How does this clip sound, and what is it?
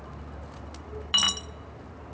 Sound effects > Objects / House appliances
Botellas cristal chocando
Percussive sound of glass bottles clinking.
field, Vaparaiso, America, recording